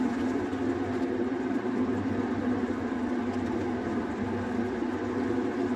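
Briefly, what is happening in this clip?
Steady hum of a kitchen appliance motor running.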